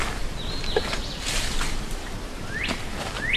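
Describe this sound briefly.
Woodland ambience.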